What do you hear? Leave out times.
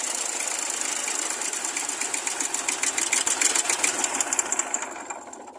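Fordson Dexta three-cylinder diesel being cranked over on the starter while air is bled from its fuel system after it ran dry of diesel. A few short blips come first.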